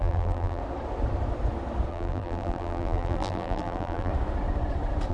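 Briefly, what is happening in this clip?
Honda Monkey 125's single-cylinder four-stroke engine running under way, buried in a heavy low wind rumble on the microphone.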